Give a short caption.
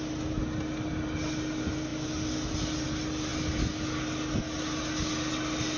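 Steam locomotive No. 15 'Earl David' working at a station platform.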